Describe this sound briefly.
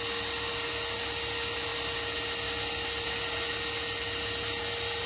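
Milwaukee M18 Fuel cordless hammer drill, set to drill mode, driving a 2 3/8-inch hole saw through a thick wood block: a loud, steady run under load that starts and stops abruptly.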